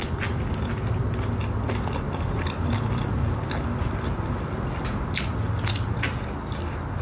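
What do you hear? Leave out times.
Close-miked chewing of a crumb-coated fried snack, with many small wet clicks and light crunches of the crust against a steady low mouth sound.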